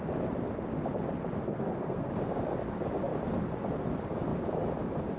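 Steady road noise of a car driving along a city street: an even low rumble of tyres and engine, mixed with wind, with no distinct events.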